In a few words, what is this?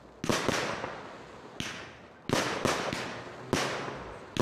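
fireworks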